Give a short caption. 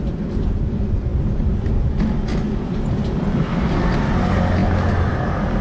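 Steady street traffic rumble.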